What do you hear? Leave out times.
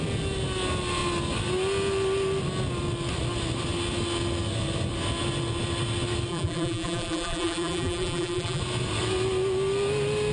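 Shortcar racing car's engine at race speed, heard from its open cockpit: the pitch climbs through each gear with several sudden drops at upshifts, and falls and recovers where it eases off for corners, over steady wind and road noise.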